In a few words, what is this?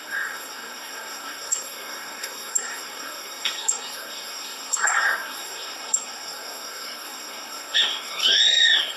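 grey-faced buzzard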